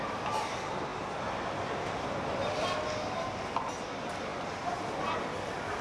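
Loud, steady background din of a busy shop, with indistinct voices in it. A single sharp click comes about three and a half seconds in.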